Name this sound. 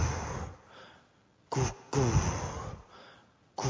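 voice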